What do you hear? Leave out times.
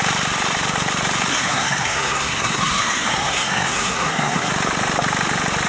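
Bandsaw running steadily while its blade cuts through a block of wood fed by hand along a curved line.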